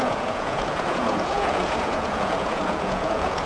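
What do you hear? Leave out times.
Model freight train rolling past on a layout, a steady rattle of wheels on the rail joints.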